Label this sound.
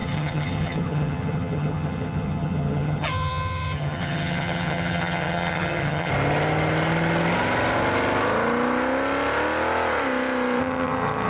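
vehicle engine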